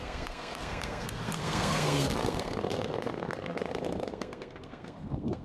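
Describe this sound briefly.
Rally car engine on a special stage.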